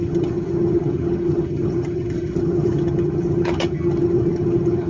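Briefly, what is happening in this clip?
Airbus A330 airliner's jet engines running, heard inside the passenger cabin as a steady low rumble with a constant hum on top.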